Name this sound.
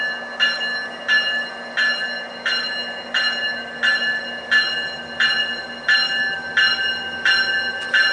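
train bell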